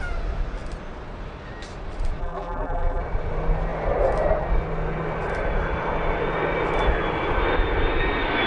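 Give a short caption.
Marine KC-130 tanker's four turboprops and formation fighter jets passing overhead.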